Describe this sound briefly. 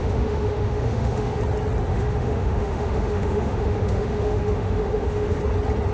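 A small pump motor on a boat hums at one steady pitch while water pours and gurgles, over a constant low rumble.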